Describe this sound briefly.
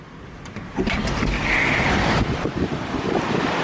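A door latch clicks and the glass balcony door knocks a few times as it opens.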